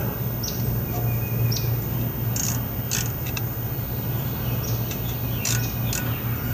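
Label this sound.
hand tool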